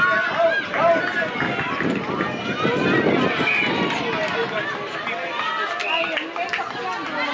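Many high-pitched female voices calling and shouting over one another, players and spectators at a netball match, with a few short sharp knocks among them.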